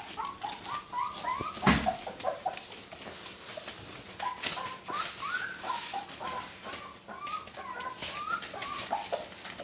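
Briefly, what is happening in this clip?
Young border collie puppies, about four weeks old, whining in two runs of short, rising whimpers.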